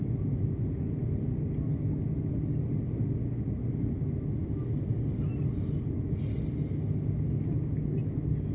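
Steady low rumble of an Airbus A330-200's jet engines and rushing airflow, heard inside the passenger cabin from a window seat behind the wing.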